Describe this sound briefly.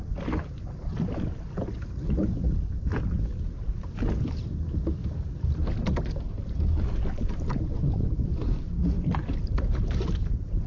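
Water slapping and splashing against the hull of a small boat under way, in many short irregular splashes over a steady low rush of water and wind on the microphone.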